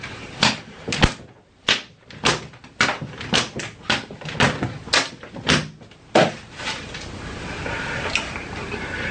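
A quick run of about a dozen sharp slaps and smacks, roughly two a second, from two people swatting at each other with their hands and a cloth. The slaps stop about six and a half seconds in.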